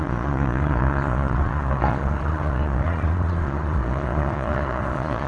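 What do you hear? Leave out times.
Outdoor background noise.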